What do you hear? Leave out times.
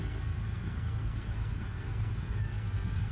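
A boat's engine running steadily with a low, even hum, heard from inside the hull.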